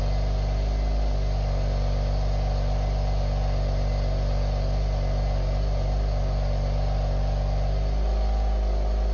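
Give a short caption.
2016 BMW F80 M3's twin-turbo S55 inline-six idling steadily during a cold start, its exhaust running through catless downpipes and an Active Autowerke equal-length resonated mid pipe.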